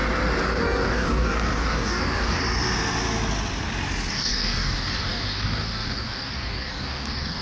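Road traffic on a city street: vehicles passing close by with a low rumble, getting gradually quieter over the few seconds.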